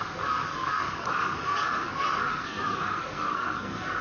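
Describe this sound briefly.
Birds calling.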